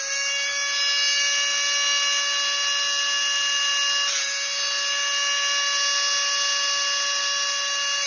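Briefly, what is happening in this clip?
Dremel rotary tool fitted with a cutoff wheel, running at full speed with a steady high whine.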